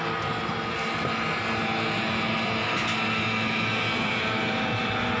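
Boat outboard motor running steadily under way. A higher whine swells and fades in the middle, over a haze of wind and water noise.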